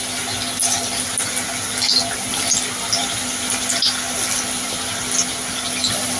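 Gram-flour (besan) bhaji batter frying in hot oil in a kadhai: a faint sizzle with scattered small pops and crackles.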